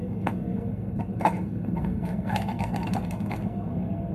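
Ice cubes knocking against the inside of a plastic cup as a cat paws at them: a run of quick, irregular clicks and taps lasting about three seconds, stopping shortly before the end.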